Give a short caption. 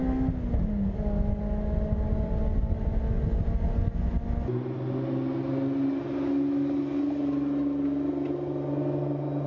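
Car engine pulling under steady throttle, its pitch rising slowly.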